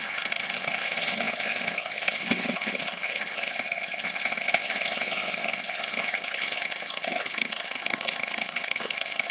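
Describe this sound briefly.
Farm tractor's engine running as it pulls a trailer.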